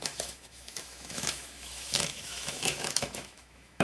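Scissors slitting open a long plastic poly mailer: irregular snipping, crinkling and tearing of the plastic. A louder knock comes near the end.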